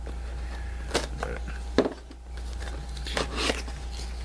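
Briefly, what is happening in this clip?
Cardboard box being slit open with a sharp blade: short scraping and rustling strokes through tape and cardboard.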